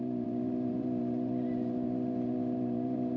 Sound effects > Other mechanisms, engines, machines
Various machines, mechanisms, motors and devices, exploratorium recording project zoom F3/immersive soundscapes ORTF